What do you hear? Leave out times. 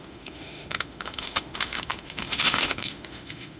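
Foil wrapper of an Upper Deck MVP hockey card pack crinkling and tearing as it is peeled open by hand, in several short bursts.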